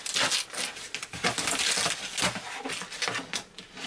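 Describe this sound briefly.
A butcher knife cutting through packing tape on a cardboard carton.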